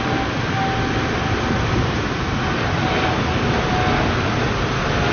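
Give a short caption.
Boeing 787 jet engines at takeoff thrust as the airliner climbs away: a loud, steady jet roar with faint tones sliding slowly lower.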